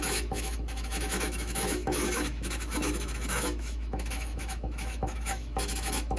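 A Sharpie marker writing on drawing paper as a signature and date are put down, in many short, irregular scratchy strokes.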